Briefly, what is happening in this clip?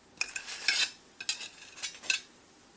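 Slotted spatula and toasted soda bread scraping and tapping on a ceramic plate as the toasts are set down.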